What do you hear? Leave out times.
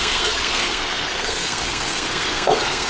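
Sliced bamboo shoots and preserved pork sizzling as they are stir-fried in a stainless steel wok, a wooden spatula tossing and scraping them, with a few sharp knocks of the spatula against the pan.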